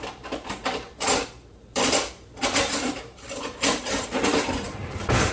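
Kitchen prep sounds: a string of short scraping and clattering strokes, roughly one every half second to a second, with one sharp knock near the end.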